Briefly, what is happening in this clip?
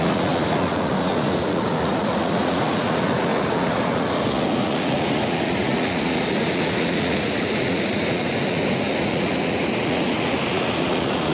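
Mountain river rushing over a stony bed and shallow rapids, a steady hiss of water.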